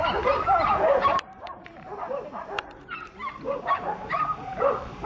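A dog barking and yipping in quick succession, loud for the first second and a half, then quieter scattered yips and barks.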